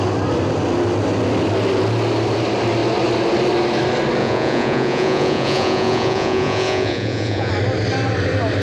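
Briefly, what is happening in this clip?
A pack of dirt late model race cars with 602 crate V8 engines running at racing speed around a clay oval, a loud steady blend of many engines.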